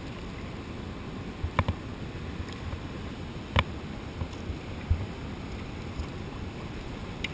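Kayak paddling on calm flatwater: an almost quiet background broken by a few light clicks and taps from the paddle strokes, the sharpest about three and a half seconds in.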